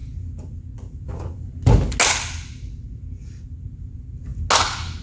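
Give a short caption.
Hands and feet slapping a vinyl-covered gymnastics floor mat during a cartwheel and a drop into a split.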